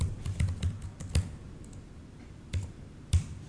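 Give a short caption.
Typing on a computer keyboard.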